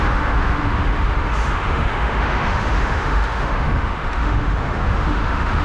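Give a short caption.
Wind rushing over the microphone while riding a bicycle, mixed with road traffic noise.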